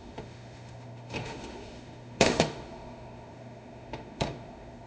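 Knocks and clanks of a kitchen oven being opened and its contents handled to check the bake, the loudest a sharp double clank about two and a half seconds in, over a faint steady hum.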